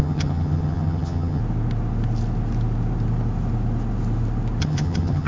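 Steady low hum under a faint, even hiss, with a few light clicks scattered through.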